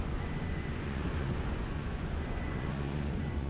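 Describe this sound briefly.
Heavy diesel engines of a SANY SY500 excavator and dump trucks running steadily under load.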